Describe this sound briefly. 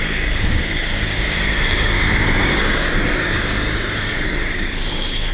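GT Model QS8006 electric coaxial RC helicopter, its motors and twin rotors running with a steady high whine.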